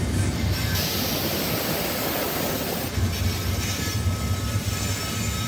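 CSX diesel locomotives passing close by: a steady low engine drone over the rumble of wheels on the rails, with a hiss lasting about two seconds that starts about a second in.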